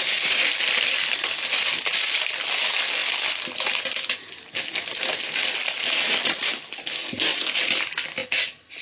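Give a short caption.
Thin plastic bags crinkling and rustling as they are handled and opened, in uneven spells with short pauses.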